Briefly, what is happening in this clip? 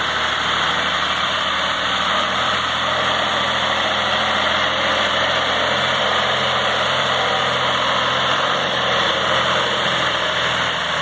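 Engine of a yellow John Deere loader tractor running steadily while it drives with a log raised in its front loader.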